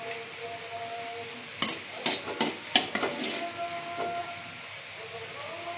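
Metal ladle clinking and scraping against a metal wok as the sauce is spooned out: a quick run of sharp clinks about one and a half seconds in, and a few more near the end.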